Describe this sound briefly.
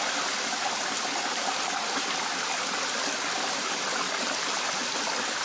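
Small waterfall running over rock ledges into a pool: a steady rush of falling water.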